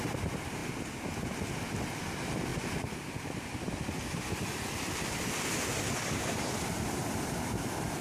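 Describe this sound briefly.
Ocean surf breaking and washing in, a continuous rushing roar of foaming water that swells and eases several times as successive waves break.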